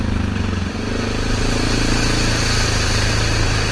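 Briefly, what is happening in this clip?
2003 Yamaha Grizzly 660 ATV's single-cylinder engine running under way on a trail, its revs rising and falling with the throttle.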